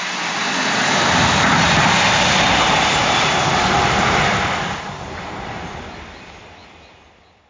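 Electric locomotive running light past at speed: a rush of wheels on rail with a deep rumble that swells, stays loud for a few seconds, then drops sharply about four and a half seconds in and fades away.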